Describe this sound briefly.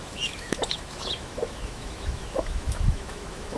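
Young ducklings peeping in short, high calls while they swim in a water trough.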